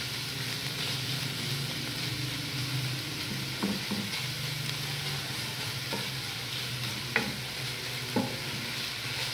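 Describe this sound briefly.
Ground pork with chopped onion and garlic sizzling in a nonstick pan, a plastic spatula stirring and scraping through it with occasional clicks against the pan.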